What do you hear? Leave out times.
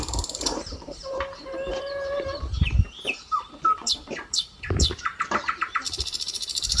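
Small birds chirping repeatedly in short, falling calls, faint, with soft clicks and rustles from dough pieces being handled on cloth.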